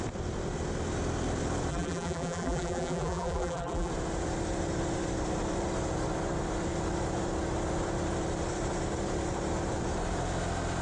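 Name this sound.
motorcycle engine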